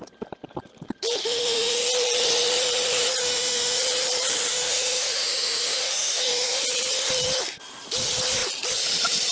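Finger belt sander running against welded sheet steel on a VW bus window sill, grinding the weld beads smooth: a steady whine with a hiss of grinding. It starts after a few light clicks about a second in, and cuts out briefly twice near the end before running again.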